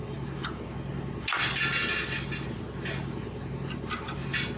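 Light metallic clicks and clinks from a bicycle front wheel being handled and turned, with one sharper knock about one and a half seconds in. A faint low hum runs underneath.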